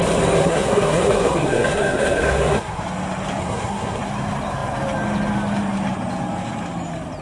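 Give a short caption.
Fendt Vario 724 tractor's diesel engine running steadily under load while ploughing.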